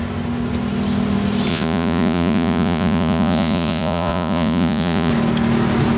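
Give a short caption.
Steady low engine hum, slowly growing louder, with a few light clicks of a metal spoon against a ceramic bowl.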